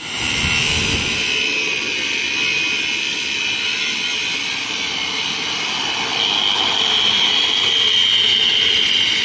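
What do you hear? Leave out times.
Two cordless die grinders whining steadily at high pitch as they cut into slabs of broken concrete, the pitch wavering slightly as they bear into the cut.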